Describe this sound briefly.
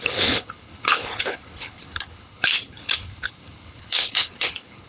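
Plastic building bricks clicking and clacking as a round grey brick assembly is handled and pressed together, in irregular sharp clicks spread across the whole time.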